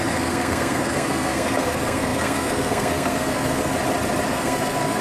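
An engine idling: a steady, even hum that holds unchanged throughout, with faint steady tones above it.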